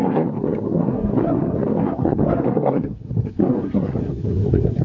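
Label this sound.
wind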